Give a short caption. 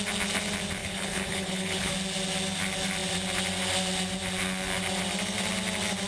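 QX450 quadcopter's electric motors and propellers buzzing steadily, heard close up from its onboard camera as it climbs.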